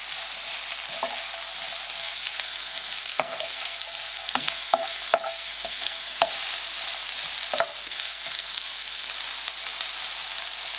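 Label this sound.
frying pan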